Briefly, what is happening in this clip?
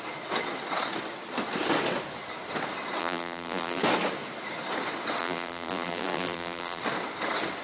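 Bottling line in a bottle factory: full glass bottles clinking and clattering together without pause.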